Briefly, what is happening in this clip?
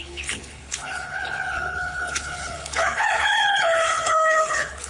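Rooster crowing several times.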